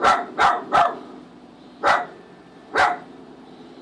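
Maltese dog barking in short, sharp barks: three quick ones in a row, then two more spaced about a second apart.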